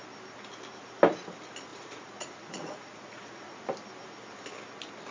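Tableware sounds at a wooden table: a glass hot-sauce bottle and forks and spoons knocking and clinking. There is one sharp knock a little over a second in, a softer one about four seconds in, and small clicks of cutlery on plates between them.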